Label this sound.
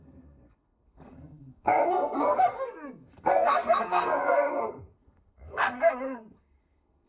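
dog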